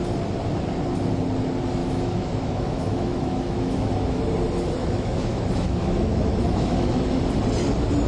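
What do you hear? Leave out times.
MTR Kwun Tong Line electric train pulling out of the station: motors humming over a low rumble of the wheels.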